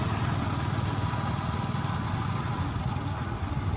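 Steady low rumble of an idling engine, unchanging throughout.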